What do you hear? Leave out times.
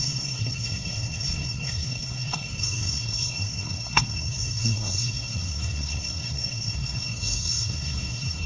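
Insects calling steadily, one unbroken high-pitched whine, over a low steady rumble.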